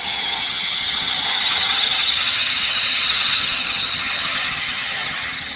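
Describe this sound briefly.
A steam locomotive blowing off steam.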